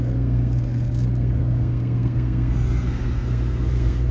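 A steady low hum of background noise, with a few faint light clicks about a second in, as a plastic fork works into a plate of vegetables.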